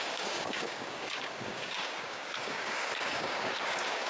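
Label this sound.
footsteps on pebbles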